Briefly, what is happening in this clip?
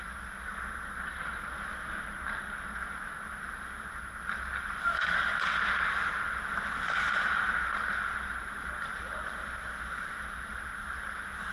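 Indoor ice rink ambience.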